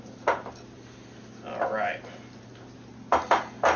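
Spatula knocking and scraping against a glass mixing bowl while thick cake batter is stirred: one sharp clink about half a second in, then three quick clinks near the end.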